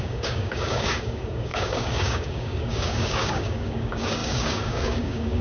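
Hands kneading and pushing a soft bread dough across a floured granite countertop: soft, irregular rubbing and pressing strokes, over a faint steady low hum.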